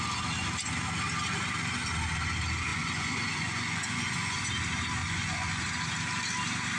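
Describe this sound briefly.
Riding lawn mower's engine running steadily under load while its blades cut dry, overgrown grass.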